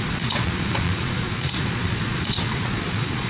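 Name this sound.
computer mouse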